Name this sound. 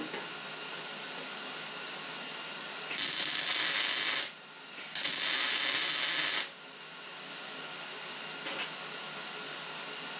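MIG welder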